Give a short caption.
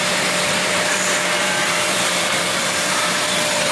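Woodmaster WM-200B double-end CNC tenoning machine running. Its two spinning cutter heads mill tenons onto the ends of wooden pieces.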